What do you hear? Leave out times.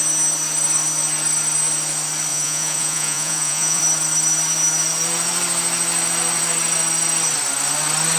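DJI 920 brushless motors of a quadcopter starting and spinning 10-inch props at idle while it sits on the ground, a steady whirring with a high whine; the pitch shifts slightly a few times. A couple of faint clicks come just before the motors start.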